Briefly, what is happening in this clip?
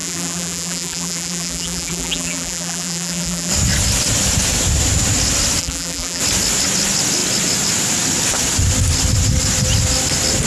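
Steady high-pitched chorus of chirring insects, with a pulsing trill that comes and goes.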